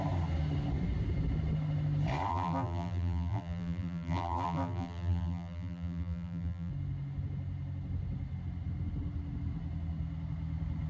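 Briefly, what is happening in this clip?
Toyota Corolla's four-cylinder engine.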